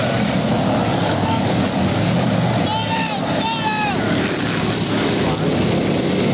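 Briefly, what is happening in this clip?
Motor vehicle engines running, with people's voices over them.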